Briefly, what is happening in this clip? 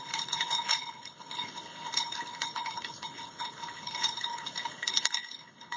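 Ice cubes clinking against each other and the sides of a ceramic water bowl as a ferret noses and paws through them: a long string of light, ringing clinks.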